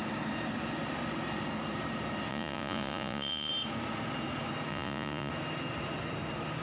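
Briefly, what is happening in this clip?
Diesel engine of a Kershaw BRM-108 ballast regulating machine running steadily as the machine travels along the track.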